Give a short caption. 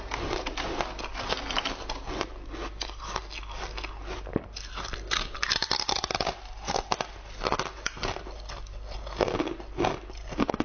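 Chunks of coloured frozen ice being bitten and chewed: a dense, continuous run of crisp cracks and crunches.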